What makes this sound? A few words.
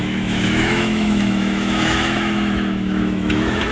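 SUV engine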